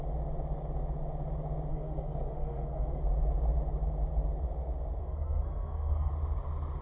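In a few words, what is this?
ambient drone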